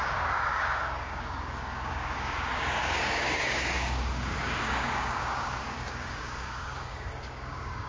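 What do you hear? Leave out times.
Road traffic: several vehicles pass one after another, each rising and fading away.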